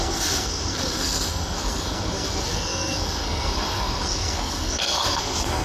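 Steady low hum with a single sharp knock about four and a half seconds in.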